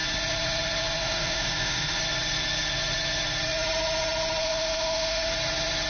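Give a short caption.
Small cue lathe's electric motor spinning a pool cue shaft, a steady whine.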